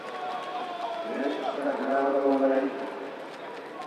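A man's voice speaking indistinctly over open-air ambience, loudest about two seconds in.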